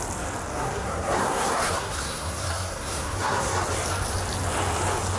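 Garden hose spray nozzle rinsing a car, a steady spray of water hissing and pattering on the painted body panels, swelling now and then as the stream moves; the post-wash rinse that clears loosened dirt and soap from the panels and crevices.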